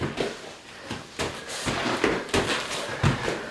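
Hands and feet of two people doing burpees, thudding and slapping on rubber floor tiles: a run of irregular thumps as they drop chest to the floor and jump back up.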